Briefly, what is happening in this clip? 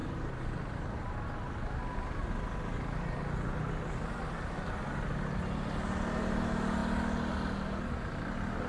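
Road traffic: a steady rumble of cars and motorbikes passing on a busy street.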